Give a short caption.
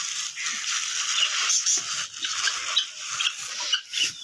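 A flock of budgerigars chattering with many quick, high chirps overlapping.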